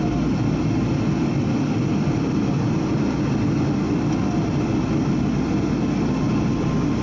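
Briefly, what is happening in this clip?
Steady low rumble of a Boeing 777-200's Rolls-Royce Trent engines at taxi power, heard from inside the passenger cabin as the airliner taxis after landing.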